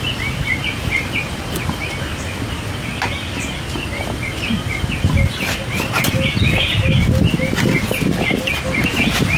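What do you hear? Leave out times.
Birds chirping in many quick, short notes, with a few sharp knocks and thuds.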